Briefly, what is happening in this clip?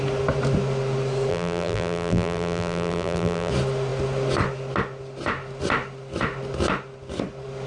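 Kitchen knife chopping an onion on a wooden cutting board.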